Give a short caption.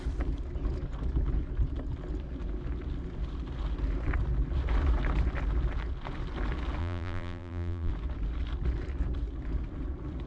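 Wind buffeting a moving action camera's microphone, over a steady low rumble with scattered knocks and rattles from travel along a dirt singletrack trail.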